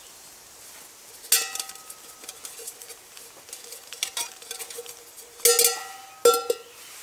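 Metal clanks that ring briefly as a metal cooking pot is set onto a Bushbox XL folding steel stove: one sharp clank about one and a half seconds in, small clinks after it, then a double clank and a third clank about five and a half and six and a half seconds in.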